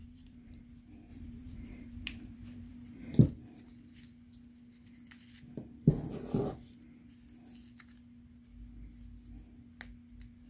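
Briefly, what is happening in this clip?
Small cardstock paper flower being scrunched and crinkled between the fingers.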